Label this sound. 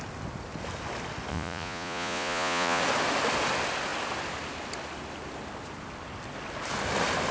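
ocean waves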